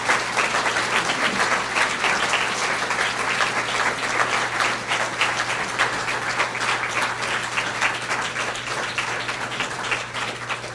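Audience applauding, the clapping slowly thinning out near the end.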